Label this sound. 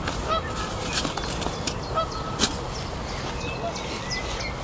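goose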